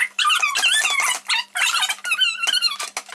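Squeaky, high-pitched chattering that sounds like children's voices sped up, with quick bending chirps of pitch and a faint steady hum under it.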